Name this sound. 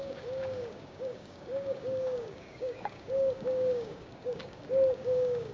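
dove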